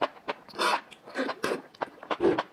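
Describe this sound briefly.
Mouth sounds of slurping and chewing sauce-coated enoki mushrooms: rapid wet smacking clicks.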